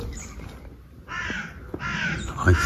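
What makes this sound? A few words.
bird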